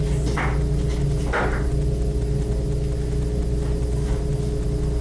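Steady low hum with a few fixed tones in it, and two brief rustles, one about half a second in and one about one and a half seconds in.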